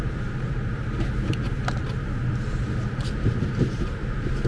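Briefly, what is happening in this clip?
Small plastic clicks and taps as the electric kettle's plastic handle and switch parts are handled and fitted onto the body.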